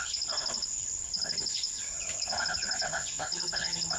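An insect chirping in short trains of rapid high-pitched pulses, each train about half a second long and repeating about every second and a half, over a steady high drone. Other pitched calls sound faintly in between.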